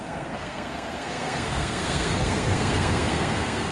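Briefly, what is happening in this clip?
Ocean surf with wind buffeting the microphone.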